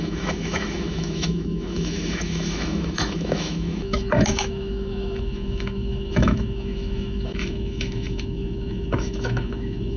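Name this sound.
handling noise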